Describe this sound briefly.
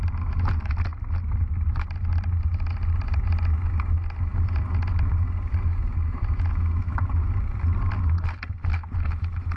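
Mountain bike rolling fast over a leaf-covered dirt trail: steady wind rumble on the microphone with tyre noise and frequent rattling clicks from the bumps.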